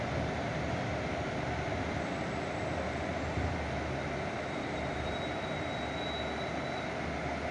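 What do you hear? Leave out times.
Cabin noise inside a moving Mercedes-Benz O500U city bus: its rear-mounted diesel engine running steadily under road noise.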